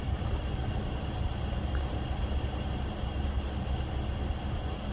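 Wind buffeting the microphone during a thunderstorm: a low, unsteady rumble.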